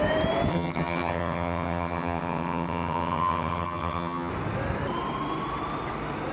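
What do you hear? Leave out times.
Fire engines running in the street, a steady loud rumbling noise.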